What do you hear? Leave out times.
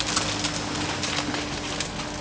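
Rear-loader garbage truck and loader tractor working a bulky-waste pile: a steady engine and hydraulic drone with sharp cracks and crunching of branches and debris.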